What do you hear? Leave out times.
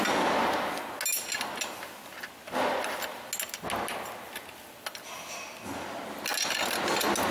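Metal hand tools clinking and clicking on a Cummins ISX diesel's valve train: a wrench working a rocker-arm adjusting screw and locknut while intake valve lash is set with a feeler gauge. Scattered clicks early on, a quieter lull.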